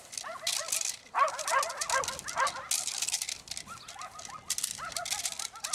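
Belgian Malinois barking and yelping in quick, high-pitched barks, several a second, at a decoy in a bite suit, with sharp rustling and scuffing mixed in.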